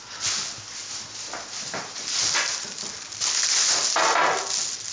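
Thin plastic carrier bag crinkling and rustling as it is carried, loudest about four seconds in.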